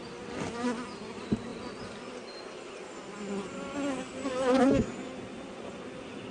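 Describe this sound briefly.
Honeybees buzzing over an open hive in a steady hum.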